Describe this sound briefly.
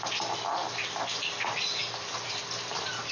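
Hot cooking oil sizzling steadily, with scattered crackles, and occasional clicks of metal tongs against a metal colander as fried tofu strips are lifted out.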